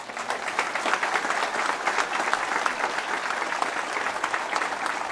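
Crowd applauding: many people clapping at once, breaking out suddenly and keeping up steadily.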